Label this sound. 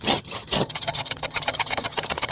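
hand saw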